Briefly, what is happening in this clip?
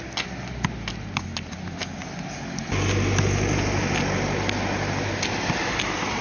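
A football being juggled and kicked.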